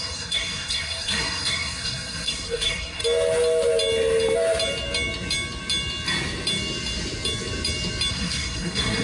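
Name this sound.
steam locomotive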